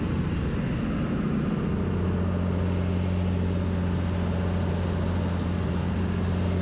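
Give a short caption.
John Deere 3350 tractor's diesel engine running under load, pulling and driving a Zmaj 222 corn picker through standing corn, heard from the cab.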